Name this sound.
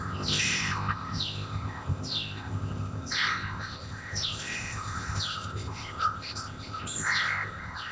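bird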